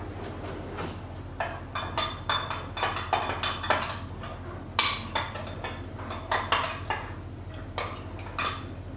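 A metal spoon stirring cream and milk in a glass measuring jug, clinking against the glass in an uneven run of two or three taps a second that starts about one and a half seconds in.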